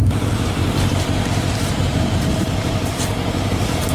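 Pickup truck engine idling with a low, evenly pulsing rumble, with wind hiss over it. Just after the start, a louder steady engine drone from the moving truck cuts off abruptly.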